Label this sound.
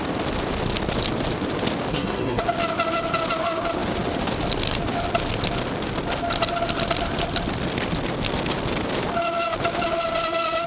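bicycle brakes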